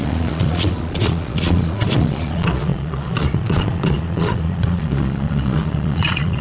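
Cleaver chopping crispy fried fritters for Indian rojak on a plastic cutting board: a run of sharp crunching chops, irregular, about two a second.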